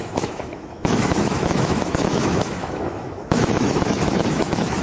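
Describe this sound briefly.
A 49-shot, 500-gram NishiPyro consumer fireworks cake firing.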